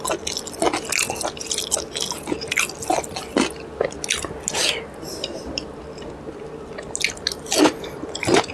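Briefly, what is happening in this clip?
Close-miked, wet chewing and biting by a person eating chicken curry and rice with his hand, with many quick lip smacks and mouth clicks at an irregular pace.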